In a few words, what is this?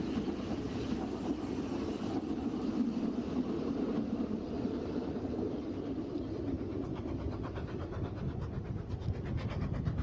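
train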